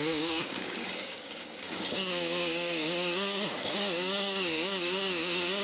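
Gas chainsaw cutting into mimosa stumps at full throttle, its pitch wavering under load. The throttle is let off about half a second in, the engine falling toward idle, then opened again to keep cutting, and let off once more near the end.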